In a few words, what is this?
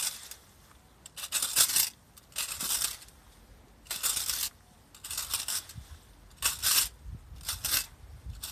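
rake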